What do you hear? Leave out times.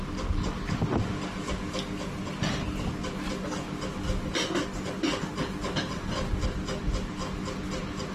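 A metal spoon clinking and scraping on a plate of rice at irregular moments, over a steady low hum.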